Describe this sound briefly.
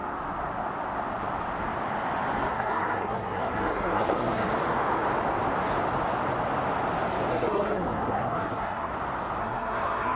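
Steady road traffic as heavy lorries and cars pass on a dual carriageway: a continuous rush of tyre noise with the hum of truck engines swelling in and out as vehicles go by.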